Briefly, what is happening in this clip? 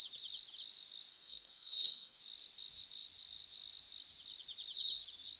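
Sickle-bearing bush-cricket (Phaneroptera falcata) calling.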